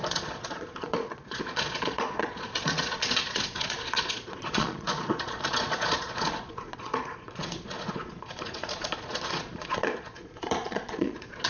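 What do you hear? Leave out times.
Weimaraner eating dry kibble from a plastic bowl with an anti-gulping ball in it: a fast, irregular clatter of kibble and ball knocking against the plastic, with a few louder knocks.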